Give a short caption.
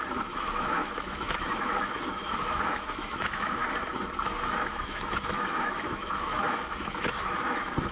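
Water jets from a Siemens dishwasher's spray arms splashing over the dishes and racks mid-cycle. It is a steady rushing hiss with pattering drops.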